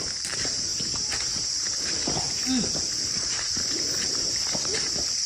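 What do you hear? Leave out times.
Insects keep up a steady, high-pitched drone. Footsteps crunch irregularly on a gravel path over it.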